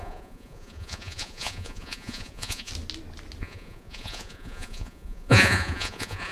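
Clear plastic wrapping crinkling and crackling as a boxed hardcover book in a plastic sleeve is handled, with irregular small crackles and a louder rustle about five and a half seconds in.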